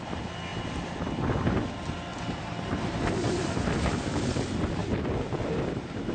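Diesel engines of a ride-on tandem road roller and a mini excavator running, with wind buffeting the microphone. About three seconds in, gravel pours from the excavator's bucket with a hiss that lasts over a second.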